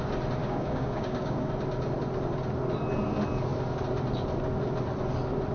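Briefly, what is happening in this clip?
Trolleybus interior while driving: a steady hum from the electric drive, holding several constant tones over road noise.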